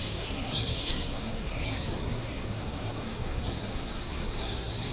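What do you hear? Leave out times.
Outdoor background noise, a steady low rumble, with a few faint short bird chirps scattered through it; no llama call.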